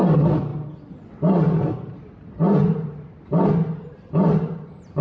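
Male lion roaring in a series of six short, deep grunting roars about a second apart, coming a little quicker toward the end: the grunting close of a lion's roaring bout.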